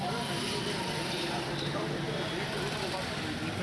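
Indistinct voices of several people talking at once, over a steady low hum of a vehicle engine running.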